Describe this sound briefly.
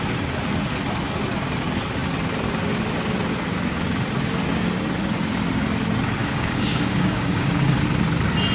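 Trucks passing one after another in traffic, their engines running in a steady low drone.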